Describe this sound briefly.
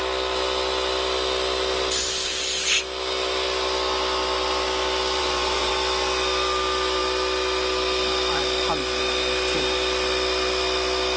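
Electric air pump running with a steady hum, inflating a fishing buoy, with air hissing throughout.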